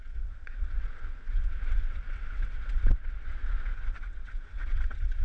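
Wind buffeting a helmet-mounted camera microphone as a mountain bike rides fast down a muddy, stony track, with steady tyre noise and knocks and rattles of the bike over rocks; one heavier knock about three seconds in.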